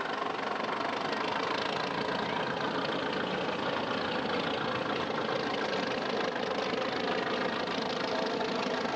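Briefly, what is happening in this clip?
An engine running steadily, with a dense, even hum.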